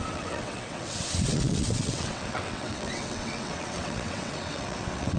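15-inch-gauge steam train running over the rails on a curve, with a burst of steam hiss lasting about a second, starting about half a second in, and a faint high squeal from the wheels.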